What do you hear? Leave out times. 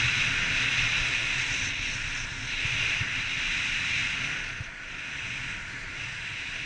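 Fischer RC4 World Cup race skis carving down hard-packed groomed snow, a steady scraping hiss, with wind buffeting the microphone.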